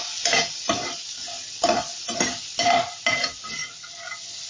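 A metal spoon scraping and clinking against a stainless steel frying pan as sliced vegetables are stirred and fried, with a steady sizzle underneath. There are about a dozen irregular strokes, and the pan rings briefly after each one.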